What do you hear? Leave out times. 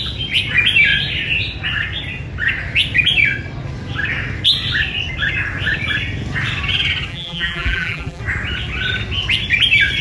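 Caged red-whiskered bulbul singing: a string of short, quick chirping phrases repeated again and again.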